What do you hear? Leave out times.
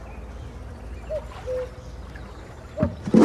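Rowboat's oarlocks squeaking in time with the oar strokes.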